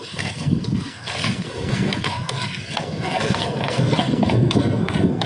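Wind buffeting the microphone in an uneven low rumble, over which come many irregular sharp clicks and crackles.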